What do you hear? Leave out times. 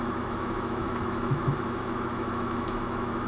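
A faint steady electrical hum underneath.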